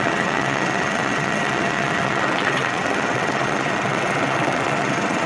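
Military helicopter's engines and rotor running, heard from inside the cockpit: a dense, steady drone with a steady high whine over it.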